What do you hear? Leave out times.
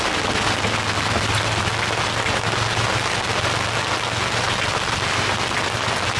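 Rain falling steadily on the river, with a steady low hum underneath.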